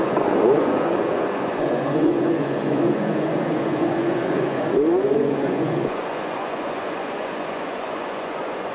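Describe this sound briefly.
Outboard motors of inflatable rescue boats revving in the surf, rising in pitch a couple of times, over steady surf noise.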